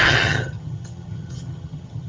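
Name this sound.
pastel applicator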